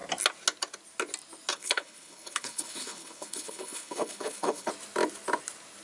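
Irregular light metallic clicks and scrapes of a spanner and gloved fingers working the hydraulic line's nut loose at a clutch master cylinder, with a quicker run of clicks in the second half.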